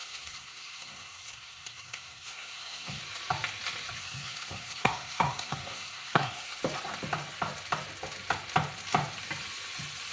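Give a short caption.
Fried rice and mustard greens frying in a pan with a steady sizzle, while a wooden spatula stirs and scrapes, knocking against the pan now and then.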